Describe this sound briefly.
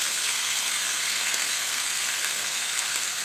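Ground rendang spice paste frying in hot oil in a wok, a steady sizzle with faint small ticks.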